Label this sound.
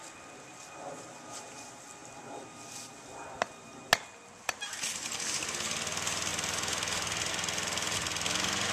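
lawn mower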